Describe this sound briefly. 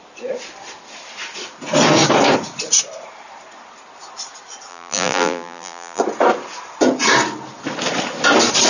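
Expanded polystyrene foam crunching and squeaking in irregular bursts, about a dozen, with short quiet gaps between.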